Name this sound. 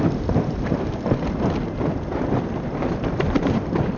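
winch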